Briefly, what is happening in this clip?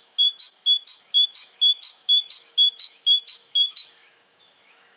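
A tit singing.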